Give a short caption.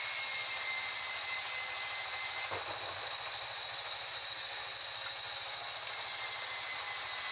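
Sawmill band saw running and ripping a thin board off a wooden timber.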